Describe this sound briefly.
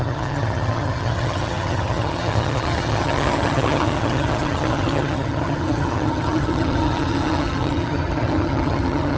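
Steady low rumble of a passing oil tanker with a faint hum, mixed with water washing.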